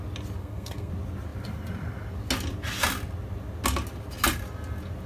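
Light clicks and taps of a sheet-metal computer drive cage and its cable connectors being handled and set aside, a scattering of separate strokes with the strongest a little past the middle.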